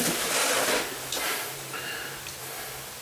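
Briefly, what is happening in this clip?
Marker pen writing on a whiteboard.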